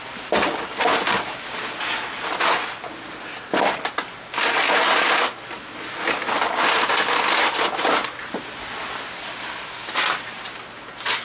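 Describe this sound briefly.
Handling noise from gloved hands tilting a wet poured canvas and setting it down on cups over plastic sheeting.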